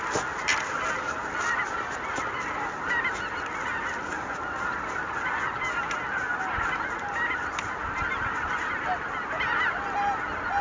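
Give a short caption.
A large flock of greater white-fronted geese calling, a dense, steady chorus of many overlapping honks.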